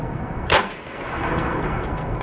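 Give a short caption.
Uzi firing: a few widely spaced single shots and pairs.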